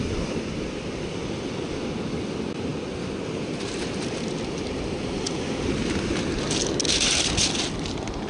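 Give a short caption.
Sea surf washing onto the beach, a steady swelling rush, with wind buffeting the microphone.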